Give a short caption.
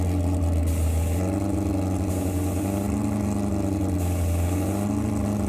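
Motorcycle engine running over a heavy steady low rumble.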